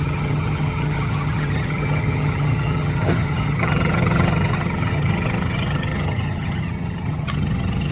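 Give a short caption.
Small engine of a Worky Quad WX15 compact skid steer loader running steadily, its pitch shifting slightly a few times, with occasional knocks.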